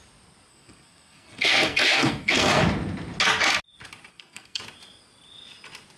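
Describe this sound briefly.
A door banging and rattling in three bursts, a few sharp knocks each, as if it is being opened, shut and shaken.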